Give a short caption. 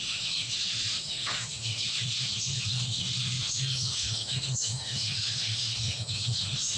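Garden ambience: birds chirping now and then over a steady high hiss, with a low rumble underneath and a few faint clicks.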